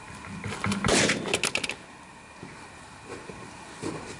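A handgun fired remotely with a reduced blank (1 grain of Trail Boss powder behind a paraffin wax wad) to blow a stuck squib bullet and water out of the barrel: one sharp shot about a second in, followed by a quick run of smaller cracks lasting under a second.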